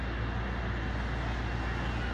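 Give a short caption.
Osaka Municipal Subway 25 series train heard from inside the car: a steady running rumble of wheels on rail through the tunnel.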